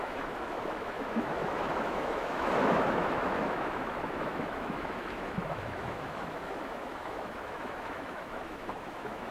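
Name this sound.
ocean waves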